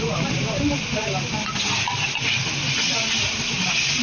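Chicken pieces sizzling in hot oil in a metal pan while a wooden spatula stirs them through the spices. There are a few sharp clicks about two seconds in.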